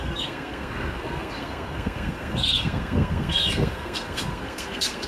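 Caged budgerigars giving several short chirps, the loudest about two and a half and three and a half seconds in, with a few sharp ticks near the end, over a low steady rumble.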